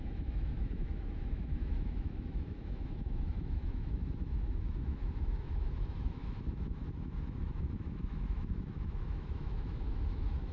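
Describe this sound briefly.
Steady low road and engine noise of a car driving, with no breaks or distinct events.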